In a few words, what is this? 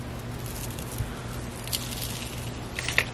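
silica gel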